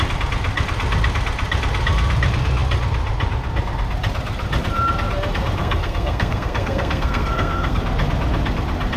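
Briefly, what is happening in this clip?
Vehicle driving in road traffic: a steady rumble of engine and road noise.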